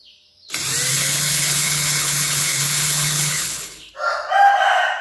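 Cordless-drill motor driving a miniature RC truck chassis's two-speed gearbox, starting up with a rising whine once the battery is connected, running steadily for about three seconds, then winding down. A louder pitched sound follows near the end.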